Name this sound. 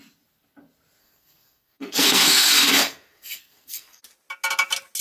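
power tool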